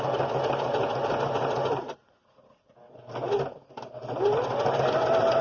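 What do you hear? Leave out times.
Electric sewing machine running a zigzag satin stitch in a series of stop-and-start runs.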